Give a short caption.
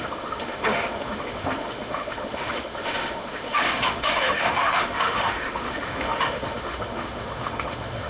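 Mutton curry boiling in a pot on a gas stove, a steady bubbling hiss.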